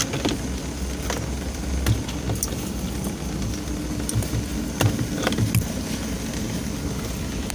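Car engine idling steadily with a low hum, with a few light clicks and knocks scattered over it, the loudest about four and a half seconds in.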